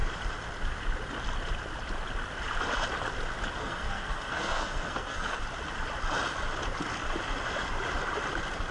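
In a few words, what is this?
waves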